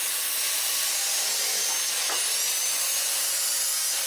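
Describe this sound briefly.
Electric angle grinder with a cut-off disc cutting through a steel truck leaf spring.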